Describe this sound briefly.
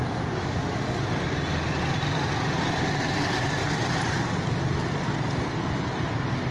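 Steady, continuous rumble of a running motor vehicle, with no marked changes.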